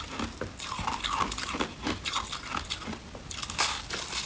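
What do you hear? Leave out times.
Close-miked crunching of soft white frost ice: bites into hand-packed lumps of shaved ice and chewing, mixed with gloved hands crumpling and squeezing the ice in the bowl. Dense crackly crunches throughout.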